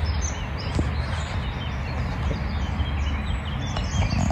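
Outdoor ambience: many small birds chirping over a steady low rumble, with a faint tap about a second in.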